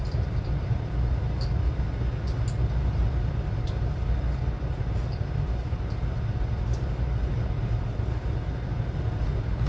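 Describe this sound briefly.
Steady low rumble of room background noise, with a few faint clicks and rustles from clothing being taken off and put on a dress form.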